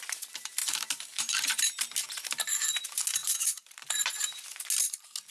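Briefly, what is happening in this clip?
Steel disc blades of a Great Plains Turbo Max disc gang being handled and stacked onto the gang, with repeated metal clanks and clinks and ringing from the steel blades.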